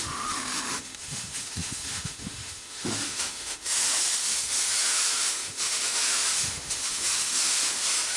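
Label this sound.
plastic bag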